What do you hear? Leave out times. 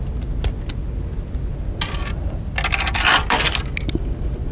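A small corvina just landed and flapping on concrete.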